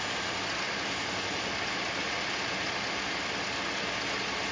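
Mahindra tractor's diesel engine running steadily.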